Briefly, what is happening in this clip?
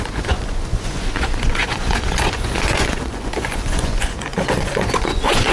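Plastic baling straps rustling, crinkling and scraping against each other as they are bent, folded and tucked under the weave of a strap basket, in irregular short strokes.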